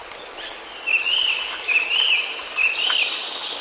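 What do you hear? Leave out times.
Small birds chirping now and then.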